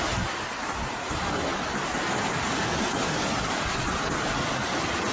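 Small waves breaking and washing up a sandy beach in a steady rushing surf, with some wind buffeting the microphone.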